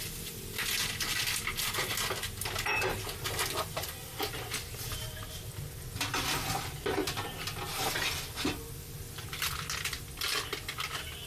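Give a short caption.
Kitchen clatter: irregular clinks and knocks of dishes, cups and cooking utensils, including a spatula working in a frying pan, over a steady low hum.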